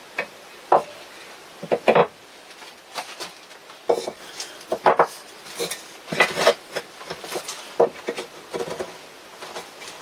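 Wooden table-base parts (legs and tenoned stretchers) knocking and clacking against each other and the workbench as they are handled and dry-fitted. About a dozen irregular knocks, the sharpest about half a second in, about four and a half seconds in and about seven and a half seconds in.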